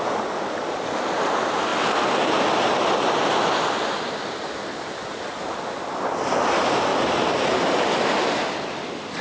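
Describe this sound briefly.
Small shorebreak waves breaking and washing up a sand beach.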